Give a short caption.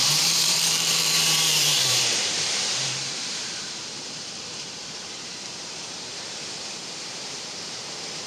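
Surf washing around the hull.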